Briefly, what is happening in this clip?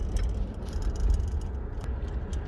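Car driving along a paved road, heard from inside the cabin: a steady low rumble of engine, tyre and wind noise.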